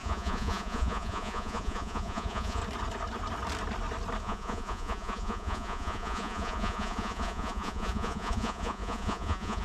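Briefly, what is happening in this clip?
Electric sewer machine turning a drain cable through a clogged main sewer line: a steady motor drone with fast, uneven clatter of the spinning cable in the pipe.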